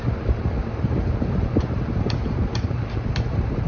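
Spoon and fork clinking against a plate about five times while eating, the first clink ringing briefly. Under it runs a steady low background hum.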